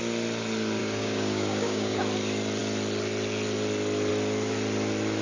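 Portable fire pump's engine running steadily at one unchanging pitch while it pumps water out through the attack hoses to the nozzles.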